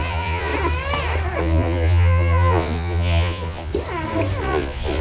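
Newborn XL American Bully puppies squeaking and whining, several high, wavering cries overlapping, over a steady low hum.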